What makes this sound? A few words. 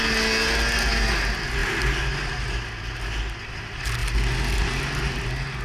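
snowmobile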